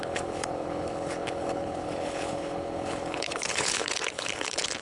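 Crinkling and rustling of a blind-bag wrapper being handled, starting about three seconds in and building into a dense run of crackles, over a steady low hum.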